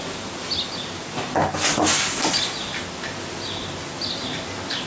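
Three quick thuds and scuffs on a cardboard box, a kitten's paws landing on and scratching at the cardboard, about one and a half seconds in. Faint bird chirps repeat in the background.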